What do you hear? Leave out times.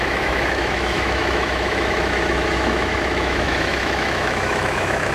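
John Deere 4066R compact tractor's diesel engine running steadily at idle while the hydraulic lift cylinder is lowered.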